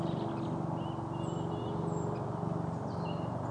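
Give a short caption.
Birds chirping again and again with short, high, falling calls, over a steady low hum that throbs evenly and a constant background rush.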